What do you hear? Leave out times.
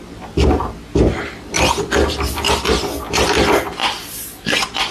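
Small metal parts of a vintage petrol blowtorch's hand pump being fitted by hand: a run of light clicks and taps as the pump rod and knurled cap are worked into the tube.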